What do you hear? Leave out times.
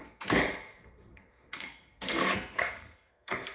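Irregular knocks and clatter from a wooden cabinet door being fitted and adjusted on its hinges.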